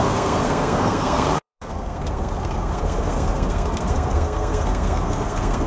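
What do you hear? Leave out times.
Steady road and engine rumble heard from inside a moving van's cabin.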